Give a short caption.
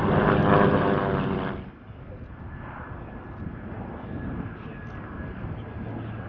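Steady drone of a formation of piston-engined propeller aircraft flying past.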